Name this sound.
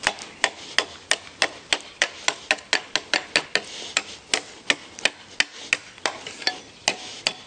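knife chopping wood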